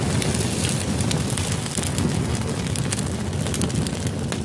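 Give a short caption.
Split firewood burning in a round metal fire bowl: a steady low rush of flame with frequent irregular crackles and sharp pops, a few of them louder than the rest.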